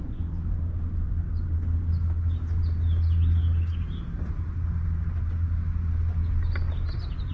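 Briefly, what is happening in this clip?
Small birds chirping on and off over a steady low hum.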